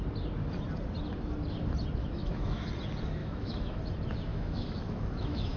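Small birds chirping repeatedly, short high falling notes two or three times a second, over a steady low rumble.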